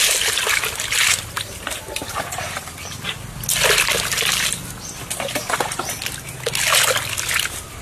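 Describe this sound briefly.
Hands sloshing and rubbing diced aloe vera gel in a basin of water, in repeated bursts of splashing and trickling.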